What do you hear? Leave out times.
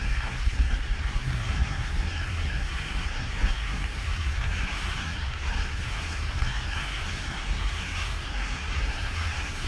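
Motorboat under way: its engine running with a steady low drone, under the rush of water along the hull and wind on the microphone.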